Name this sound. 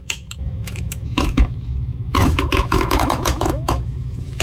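scissors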